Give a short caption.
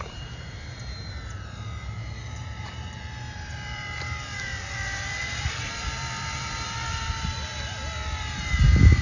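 Electric motor and rotor of an E129 micro RC helicopter whining steadily while it hovers low, the whine drifting up and down in pitch with the throttle.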